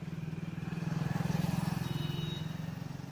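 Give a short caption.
Motorcycle engine running steadily.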